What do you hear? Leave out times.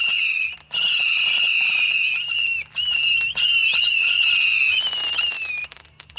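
Wespennest 300-shot whistler battery firing, a dense stream of overlapping shrill, warbling whistles around one high pitch. The whistles run almost without pause.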